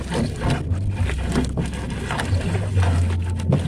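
Low steady hum, with light splashes, drips and small knocks as a wet triple net is hauled in over the side of a small outrigger boat.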